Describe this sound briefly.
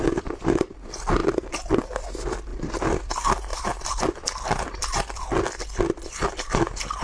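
Thin sheets of frozen cola ice being bitten and chewed close to the microphone: a continuous run of crisp cracks and crackling crunches.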